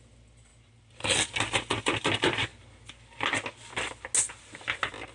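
Quick clicks and rustles of kitchen items being handled on a counter, in two short runs, with one sharper click near the middle.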